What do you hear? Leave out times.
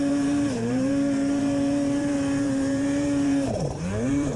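Snowmobile engine run hard under throttle, heard from the rider's seat.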